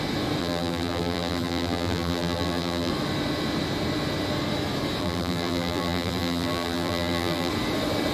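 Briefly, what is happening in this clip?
Chiller plant room machinery running: a Trane screw-type chiller's compressor and the circulating pumps. The result is a steady rush with a few high, steady whining tones over it, unchanging throughout.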